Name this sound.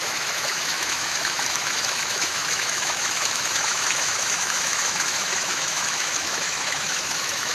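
stream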